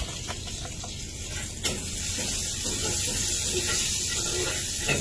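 Bare hand mixing small fish with a wet red chili paste on a banana leaf: sticky, squelching hand-mixing heard as a steady hiss with scattered small clicks, one sharper click about two seconds in.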